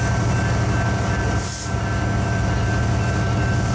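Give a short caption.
Norfolk Southern diesel freight locomotive passing close, its air horn sounding a grade-crossing pattern: two long blasts, a short one.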